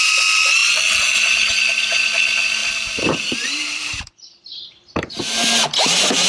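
Cordless drill running steadily for about four and a half seconds, drilling into a plastic kayak hull, then stopping. After a short pause it is run again in several short trigger bursts.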